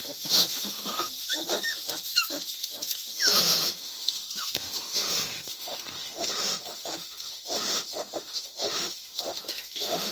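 Newborn piglets squeaking and grunting as they crowd at the teats of a farrowing sow, a string of short, irregular calls.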